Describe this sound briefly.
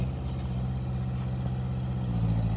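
Bobcat S150 skid steer loader's diesel engine running under work.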